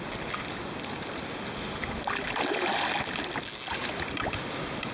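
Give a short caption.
A hooked carp thrashing at the water's surface while being played on a fly rod: irregular splashes.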